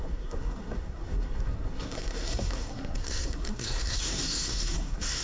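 Fishing line peeling off a trolling reel against its drag, a loud high buzz starting about one and a half seconds in with a few brief breaks. It runs over the steady low hum of the boat's small outboard motor.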